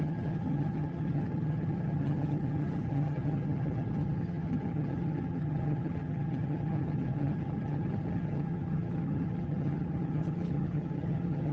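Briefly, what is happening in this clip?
Cabin noise of an Airbus A350-900 in flight, its Rolls-Royce Trent XWB engines and the airflow giving a steady drone with a constant tone over it.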